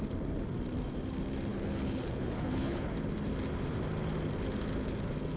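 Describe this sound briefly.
Sprint jet boat engine running hard under way, its note rising and falling several times with the throttle over a steady rush of noise.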